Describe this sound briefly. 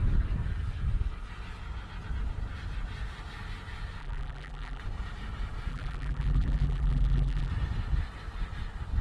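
Wind buffeting the microphone on a sailboat under way: a low, gusty rumble that swells and fades, over a steady rush of sea and boat noise.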